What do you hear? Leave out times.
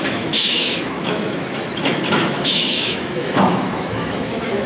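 A man breathing hard and straining through repetitions on a plate-loaded leg press.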